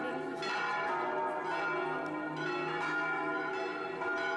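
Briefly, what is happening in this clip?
Full solemn peal of a cathedral's large bronze swinging bells: five of its six-bell ring in E-flat (all but the fourth bell), swung electrically in the Italian 'a slancio' way. Their strikes overlap continuously with no pause.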